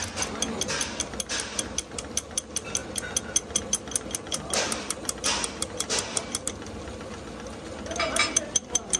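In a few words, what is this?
lathe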